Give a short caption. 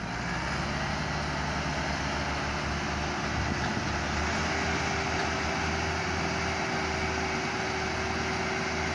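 Massey Ferguson 375 tractors' diesel engines working hard under heavy load, trying to drag a loaded trolley stuck in sand, with the drive wheels spinning.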